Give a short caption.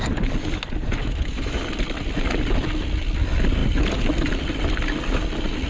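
Mountain bike clattering and rattling over rough, rocky trail, with wind buffeting the microphone.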